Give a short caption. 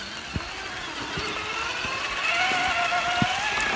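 Electric motors and gear drives of RC crawler trucks whining, the pitch wandering up and down with the throttle as they crawl through mud.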